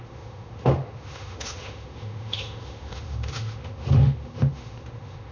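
A few light knocks and clicks of handling things at a table, the sharpest about half a second in. A couple of heavier thumps come about four seconds in as a plastic soda bottle is picked up.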